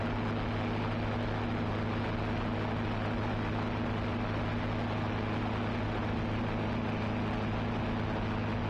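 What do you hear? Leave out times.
Ultralight trike engine running steadily in flight, with wind rushing over the microphone.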